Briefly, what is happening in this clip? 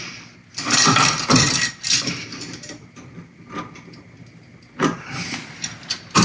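Small metal clicks, rattles and rustles of wire strippers and a toggle switch being handled while stiff copper wire ends are bent into hook loops for the screw terminals.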